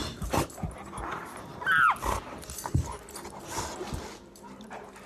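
A dog's short falling whine about two seconds in, among the thumps and scuffling of dogs rolling and playing on carpet, with one heavier thump about three seconds in.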